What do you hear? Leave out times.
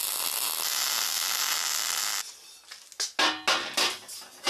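Metalworking sounds: sharp metal clanks and knocks, broken by three stretches of steady hissing power-tool noise, each starting and stopping abruptly.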